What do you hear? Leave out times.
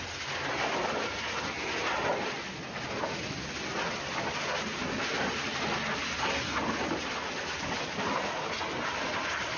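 Pressure-washer lance blasting water onto a dump truck's chassis and engine bay: a continuous hiss of spray on metal, its tone shifting as the jet moves over different parts.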